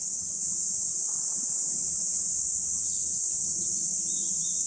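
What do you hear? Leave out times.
Summer cicada chorus: a loud, steady high-pitched drone with no breaks, over a low hum.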